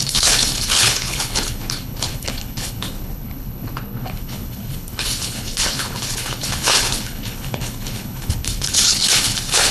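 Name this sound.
card pack wrapper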